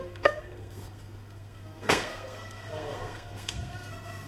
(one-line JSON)
{"title": "bonifazius, bürknerstr. - kaputte kindergeige", "date": "2008-11-17 15:30:00", "description": "17.11.2008 15:30 kindergeige in desolatem zustand, eine saite fehlt, bogen funktioniert nicht / broken violin, one string missing, defect bow", "latitude": "52.49", "longitude": "13.43", "altitude": "50", "timezone": "Europe/Berlin"}